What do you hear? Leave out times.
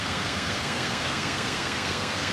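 Steady outdoor background hiss.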